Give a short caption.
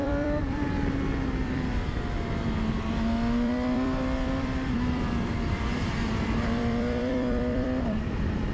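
BMW S1000XR's inline-four engine under way, its revs climbing and falling over and over as the rider accelerates and eases off, with several quick upshifts that drop the pitch suddenly.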